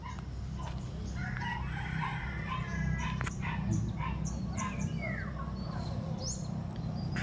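Birds calling: many short, scattered chirps from small birds, with a rooster crowing in the background and a falling call about five and a half seconds in, over a steady low hum.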